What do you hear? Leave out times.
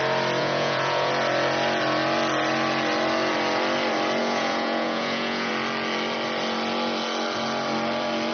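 Vintage Chevrolet pickup's engine running at high revs under heavy load as it drags a truck-pull sled.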